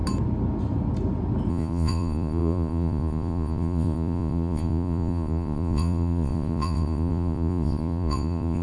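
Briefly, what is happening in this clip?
A metal fork clinks and scrapes against a ceramic bowl while noodles are eaten, with irregular sharp ringing clinks.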